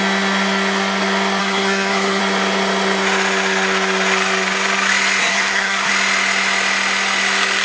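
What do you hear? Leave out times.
An electric power tool's motor runs steadily with a strong hum.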